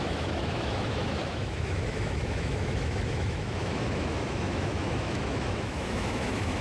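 Steady rushing noise with a deep low rumble, even in level throughout and without distinct events.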